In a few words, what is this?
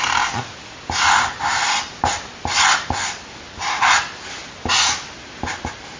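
marker on paper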